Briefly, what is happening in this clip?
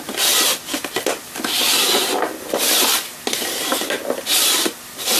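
Upturned plastic cups being slid and shuffled across a hard board: a run of short scraping rubs, with sharp clicks and knocks as cups are picked up and set down.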